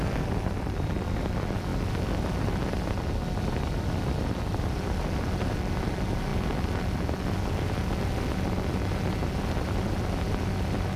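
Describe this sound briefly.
Small multirotor drone's motors and propellers running with a steady hum, picked up by its own onboard camera.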